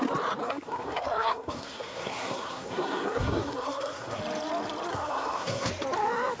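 Chickens clucking quietly, several calls overlapping, growing busier in the second half.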